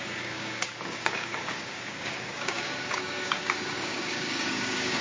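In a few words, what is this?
vehicle engine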